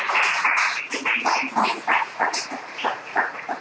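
Congregation applauding: a dense burst of hand clapping that thins into scattered single claps and dies away near the end.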